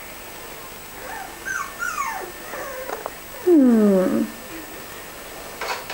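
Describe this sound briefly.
Young black-and-tan puppy whimpering softly.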